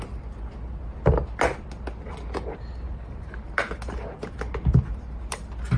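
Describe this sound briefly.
A protective case being pried and peeled off a handheld diagnostic scan tablet by hand: irregular clicks, taps and short rubbing scrapes as the case edges pop free and the tablet is turned over.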